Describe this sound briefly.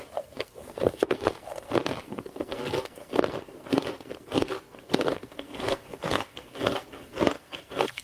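Close-up crunching of a block of ice dusted in matcha powder, bitten and chewed: a dense run of crisp crackles, bite after bite, with only short pauses.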